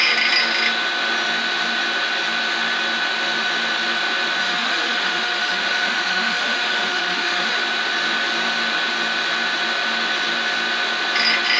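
Rockwell grinder motor spinning a grinding wheel, a steady machine whine with the wheel mostly clear of the end mill between passes. About a second before the end it gets louder and harsher as the wheel comes back onto the cutter.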